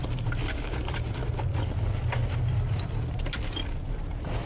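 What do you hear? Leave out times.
Lumps of charcoal clicking and knocking against each other as they are handled and arranged in a grill pot, with irregular clacks throughout over a steady low hum.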